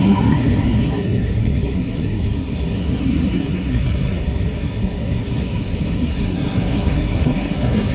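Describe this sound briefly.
Italo high-speed electric train passing close by.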